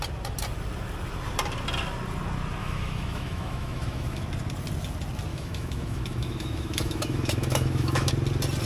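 Steady low rumble of motor traffic, with a motorcycle engine running louder for a couple of seconds near the end. Sharp clicks of a metal spatula tapping and scraping a small wok come through on top.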